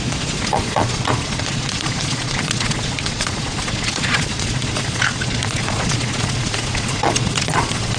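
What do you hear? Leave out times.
Eggs frying with a steady sizzle in a frying pan over a wood fire, with sharp clicks and taps scattered throughout, some in quick pairs, as eggs are cracked and dropped into the pan.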